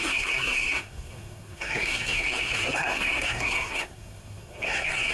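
Fishing reel being cranked: a wavering, squeaky whir in three runs of about two seconds each, with short pauses between.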